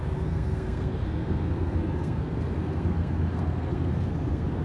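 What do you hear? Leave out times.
Steady drone of a van's engine and tyres at highway speed, heard from inside the cabin of the moving vehicle.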